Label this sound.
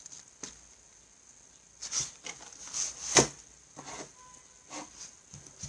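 paper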